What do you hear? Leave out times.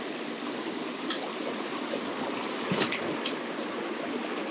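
A mountain stream running steadily over rocks, with a few sharp clicks and knocks.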